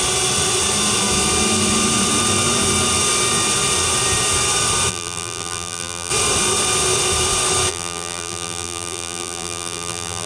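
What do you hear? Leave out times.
Bolt Buster induction heater running a heat cycle on a rusted, seized nut, superheating it so that it expands: a steady whine that holds one pitch.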